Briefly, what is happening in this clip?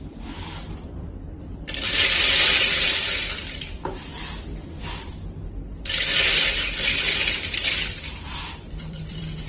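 Dry grain poured into a large plastic water jug, rattling and pattering against the plastic. It comes in three pours.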